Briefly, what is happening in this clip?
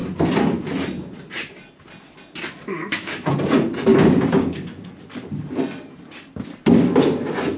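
A large steel trunk floor panel with wheel tubs attached is wrestled into the body of a station wagon. The sheet metal scrapes, flexes and clanks against the car, with many sharp knocks all through.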